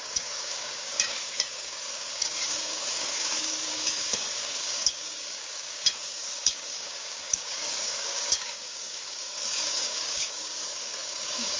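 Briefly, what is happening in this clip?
Chopped taro leaves and stems with corn and beans sizzling as they stir-fry in a hot wok, with a steady hiss.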